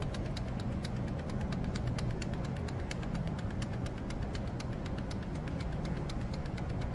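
Rapid metallic ticking, several clicks a second, from the 2017 Toyota SW4's factory bottle jack being shaken by hand. Its loose parts knock through their play, which the mechanics believe is the source of the rear interior tic-tic rattle.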